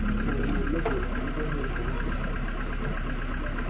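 Safari jeep's engine idling steadily, with one short sharp click about a second in.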